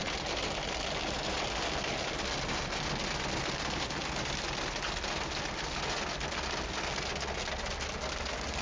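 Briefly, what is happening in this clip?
Hail and heavy rain hitting a car's roof and windows, heard from inside the car: a steady, dense clatter of countless small impacts.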